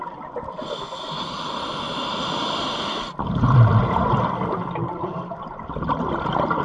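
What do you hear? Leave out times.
A scuba diver breathing underwater through a regulator.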